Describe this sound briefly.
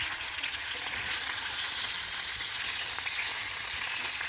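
Turmeric-marinated fish pieces sizzling in hot oil in a wok.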